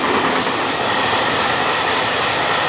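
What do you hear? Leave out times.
Long container freight train passing through at speed: a steady, loud rumble and rattle of wagons running over the rails.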